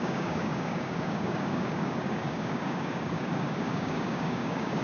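Steady rush of wind and road noise, heard through a phone microphone held out the window of a moving vehicle.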